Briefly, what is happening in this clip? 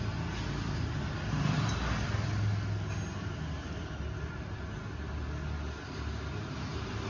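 Low steady background rumble.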